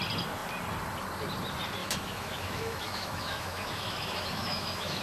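Birds chirping in short high notes over a steady outdoor background hum, with one sharp click about two seconds in.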